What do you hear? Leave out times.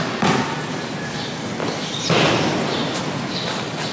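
A basketball is dribbled on a concrete court.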